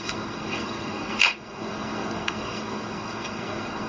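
A single sharp click of hard plastic parts of a knife sharpening system's clamp carriage knocking together as they are handled and fitted, about one and a half seconds in, followed by a faint tick about a second later.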